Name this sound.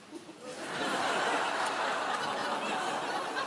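audience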